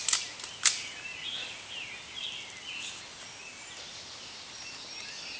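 A few sharp clicks in the first second, then a songbird singing a series of short, warbling chirps in the woods.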